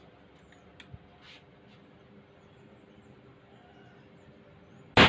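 A few light clicks as the AFC Texan PCP air rifle is handled, then a single loud sharp shot about four and a half seconds in as it fires a pellet, dying away quickly.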